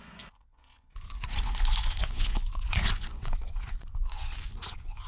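A faint hiss of chicken frying in oil. About half a second in, loud crunching takes over: bites into crispy fried chicken and the chewing of its crackling crust, close to the microphone.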